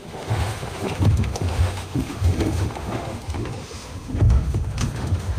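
Seawater sloshing and trickling against a dive boat's stern and ladder as a scuba diver at the ladder hands his gear up. A few low thuds come near the start and again about four and a half seconds in.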